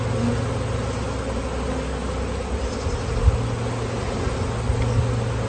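A swarm of honey bees buzzing in a steady, dense hum, with two brief low thumps around the middle and near the end.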